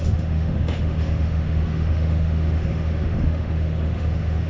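Vintage farm tractor engine running steadily at low speed, a deep even drone with no revving.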